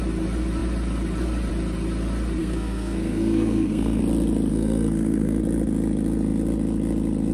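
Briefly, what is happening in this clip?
Honda CBR1000RR inline-four engine idling steadily at a fast cold-start idle of about 1,700 rpm through an SC Project CRT carbon slip-on muffler.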